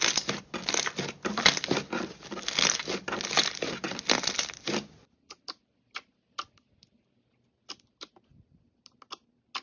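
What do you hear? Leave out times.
Hands pressing, squeezing and stretching slime, with dense crackling and popping.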